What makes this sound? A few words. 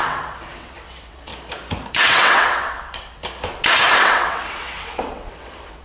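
nail gun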